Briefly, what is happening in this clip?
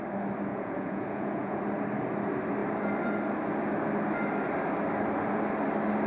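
Vintage electric streetcar running past on its rails.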